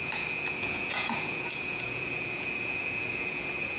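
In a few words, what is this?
electrical box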